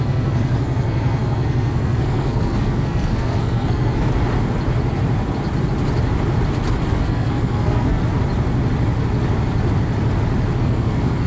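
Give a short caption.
Steady drone of a semi-truck's engine and road noise heard inside the cab while cruising at highway speed, with a constant low hum.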